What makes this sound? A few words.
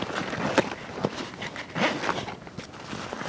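rustling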